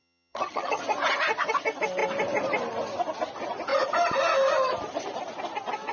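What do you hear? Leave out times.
Aseel (Peruvidai) chickens clucking and calling.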